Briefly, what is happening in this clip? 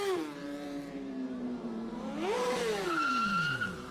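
Sport motorcycle engine revving hard during a stunt drift, with the rear tyre squealing on asphalt.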